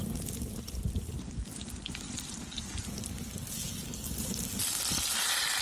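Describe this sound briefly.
Breaded wild hog cutlets frying in hot rendered lard in a cast-iron skillet.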